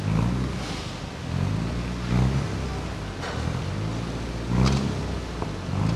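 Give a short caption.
Nissan Silvia S14's turbocharged engine revving.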